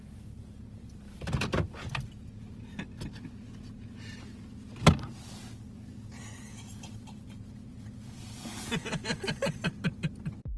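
Pickup truck engine idling, heard from inside the cab, with a few bumps early on and one sharp click about four and a half seconds in. Near the end comes a quick run of rhythmic pulses, about five or six a second, before the sound cuts off abruptly.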